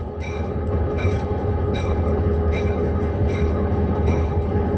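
Diesel-electric locomotive under way, heard from inside its cab: a steady engine drone, with the locomotive bell ringing about every three-quarters of a second.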